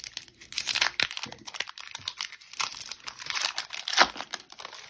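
Foil Pokémon TCG booster pack wrapper crinkling as it is handled and torn open, with a sharp crackle a little after four seconds in.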